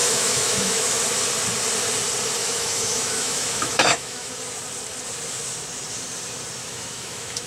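A large honey bee colony buzzing steadily, the bees disturbed as their comb is cut out of the cavity. The buzz is louder in the first half and drops after a short knock about three and a half seconds in.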